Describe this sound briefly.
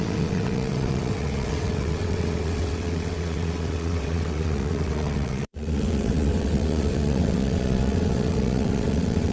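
Car engine and tyre noise heard from inside the cabin while driving.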